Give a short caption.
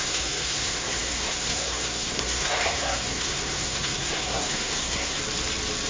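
Chicken breasts frying on a flat griddle over a gas stove: a steady sizzle with many small crackles.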